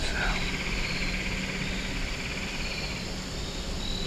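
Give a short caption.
Crickets chirping over and over in short high chirps.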